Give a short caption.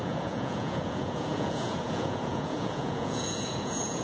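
Tyne and Wear Metrocar electric train running past along an underground platform, a steady loud rumble of wheels on rail.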